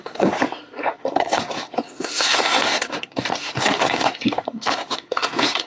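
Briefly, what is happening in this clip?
Clear plastic blister being pried and peeled off a cardboard action-figure card: irregular crackling and clicking of the plastic.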